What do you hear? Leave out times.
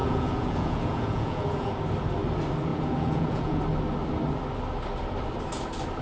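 Onboard a 2014 Mercedes-Benz Citaro 2 LE city bus: the Daimler OM 936 h diesel engine hums steadily.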